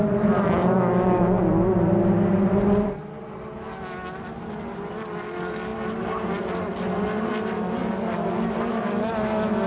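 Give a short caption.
Racing touring-car engines running hard, their pitch rising and falling again and again.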